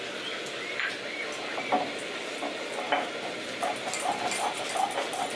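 Poppy seeds being ground by hand on stone: rasping, scraping strokes, with a few sharp knocks early on that settle about halfway into an even rhythm of roughly three strokes a second.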